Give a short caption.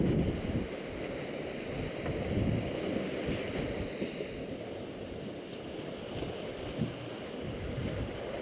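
Water rushing and churning through a rotary screw fish trap's cone and into its live box.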